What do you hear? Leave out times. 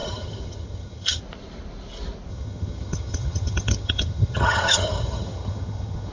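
Small metal clicks and scrapes of a ring spanner working a brass temperature sensor tight in an aluminium hose adapter.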